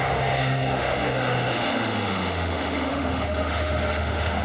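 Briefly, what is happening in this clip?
Propeller-driven aerobatic plane's engine running steadily.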